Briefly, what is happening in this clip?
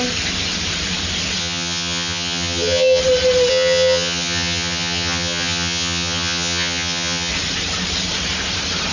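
Water running steadily into a bathtub while a puppy is being rinsed.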